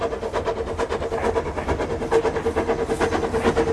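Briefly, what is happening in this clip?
Talyllyn Railway narrow-gauge (2 ft 3 in) steam locomotive approaching under steam, working hard. Its exhaust beats and running noise grow steadily louder as it nears, over a steady low tone.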